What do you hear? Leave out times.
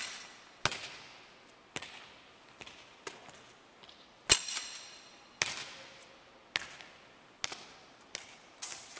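A volleyball being struck again and again, each sharp slap echoing in a large gym.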